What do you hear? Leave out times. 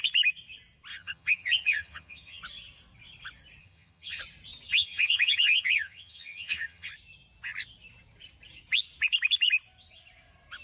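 Red-whiskered bulbul singing.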